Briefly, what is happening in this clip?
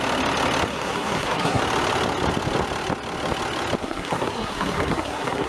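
A 2002 International dump truck's six-cylinder turbo diesel engine running steadily at idle.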